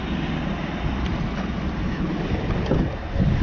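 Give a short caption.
A pickup truck running, heard from outside as a steady rushing noise.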